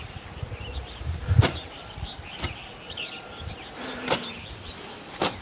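A long-handled hand tool chopping into grass and weeds while clearing a field: five short, sharp chops spaced irregularly, about a second apart.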